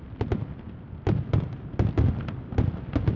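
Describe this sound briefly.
A long, dense run of fireworks crackling and popping in rapid succession, loud and nearly continuous.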